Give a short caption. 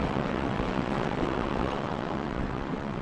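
Choppy sea water lapping and washing, rising and falling in slow surges, with wind buffeting the microphone.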